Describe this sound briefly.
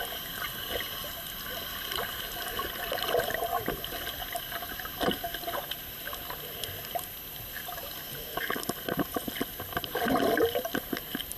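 Water sloshing and gurgling around a small boat, with scattered knocks and clicks.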